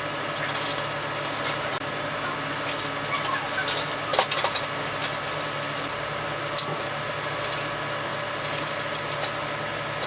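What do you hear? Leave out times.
A small electric motor hums steadily at a fixed pitch. Over it come scattered scratchy scrapes and clicks as a brush scrubs rust off a wet metal model.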